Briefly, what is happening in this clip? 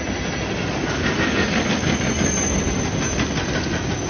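Coal train hopper cars rolling past with a steady rumble of steel wheels on rail.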